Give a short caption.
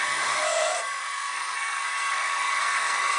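Sieg SX2P mini-mill's spindle motor spinning up.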